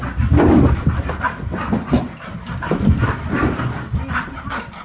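A dog making excited noises in short, irregular bursts, with panting between them.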